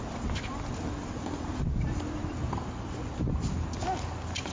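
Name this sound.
tennis ball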